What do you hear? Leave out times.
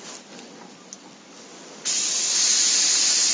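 Airbrush spraying paint in a steady hiss.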